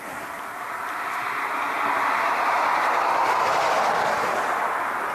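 A passing vehicle: a steady rushing noise that swells to a peak about three seconds in, then fades.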